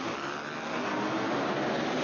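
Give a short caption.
Racing motorcycle engines passing at speed, their note rising and falling as the bikes rev through the gears, over a steady rush of noise.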